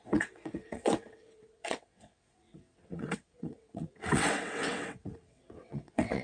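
Makeup items handled on a tabletop: scattered light clicks and knocks as a brush and plastic palette are put down and a small case is picked up, with a brief rustle about four seconds in.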